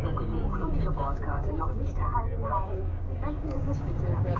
Airport shuttle bus, Frankfurt am Main, Germany - (394) Shuttle bus and announcements
Binaural recording inside a shuttle bus on the Frankfurt airport runway.
Recorded with Soundman OKM + Sony PCM D-100
Hessen, Deutschland, 12 November 2018